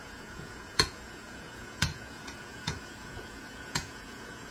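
A rolling pin clicking against a granite counter about once a second, with each back-and-forth stroke, as flour tortilla dough is rolled out thin.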